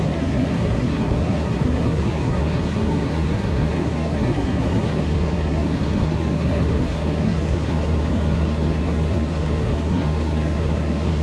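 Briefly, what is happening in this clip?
Single-engine light airplane's piston engine and propeller at cruise, heard from inside the cockpit: a loud, steady drone with a strong low hum.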